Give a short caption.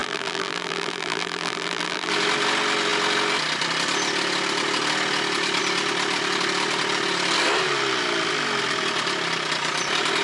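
2000 Johnson 25 hp two-stroke outboard running in a test barrel, its speed dipping and picking up again several times while it is being dialed in. It sneezes off and on, a sign of a lean mixture, and is proving difficult to dial in.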